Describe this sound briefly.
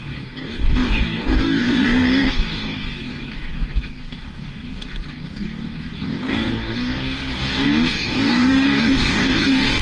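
Motocross bike engine heard from the rider's helmet, revving up and falling back again and again as the rider accelerates and backs off around a dirt track.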